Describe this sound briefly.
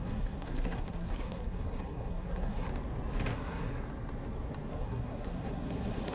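Heavy motorhome on the road: a steady low engine and road rumble, with frequent small clicks and rattles.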